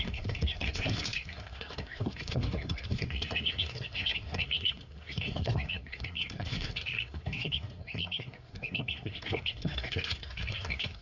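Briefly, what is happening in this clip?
Eleven-day-old ducklings peeping, a near-continuous run of short high peeps, with scattered sharp clicks of their bills dabbling at the water dish and feeder.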